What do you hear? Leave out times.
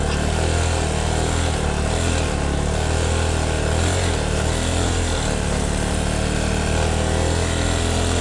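Yamaha FZ25's single-cylinder engine running steadily under load at low speed as the motorcycle foot-pushes a stalled car, gathering speed slowly.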